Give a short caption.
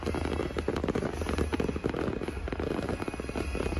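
Fireworks display going off without a break: a dense barrage of rapid pops and crackling bangs.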